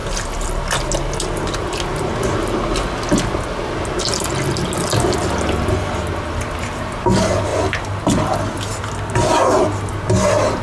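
Wooden spatula stirring and scraping a wet vegetable sauce in a nonstick pan, with wet sloshing and a few sharp knocks of the spatula against the pan.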